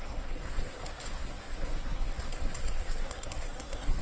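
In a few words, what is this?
computer mouse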